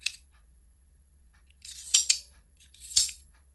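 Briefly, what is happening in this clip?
Full-titanium Reate Exo gravity knife being worked open and closed over and over: sharp metallic clacks as the blade slides out and locks and is pushed back shut, about a dozen in all.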